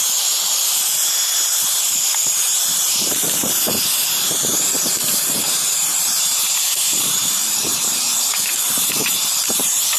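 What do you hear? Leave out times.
Baseus cordless handheld vacuum cleaner running steadily: a high motor whine over rushing air. Scattered clicks and rattles come from grit being sucked up off the car's floor carpet.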